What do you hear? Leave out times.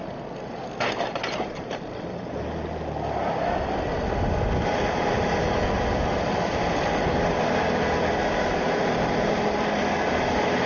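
Massey Ferguson 1523 compact tractor's diesel engine running as it scrapes slurry.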